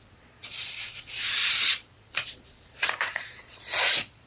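Sheet of paper rustling and crinkling as hands fold and handle it. There is a long rustle about a second in, a few short crackles, and a louder rustle near the end as the paper is lifted.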